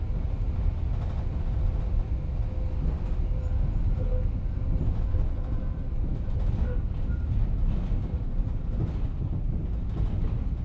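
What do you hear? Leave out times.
Moderus Beta MF15 AC low-floor tram on the move, heard from on board.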